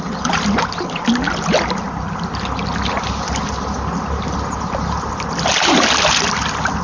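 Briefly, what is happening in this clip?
Hooked carp splashing at the water's surface while being played on a rod.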